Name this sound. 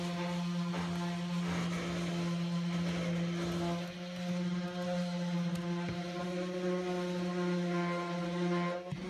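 machinery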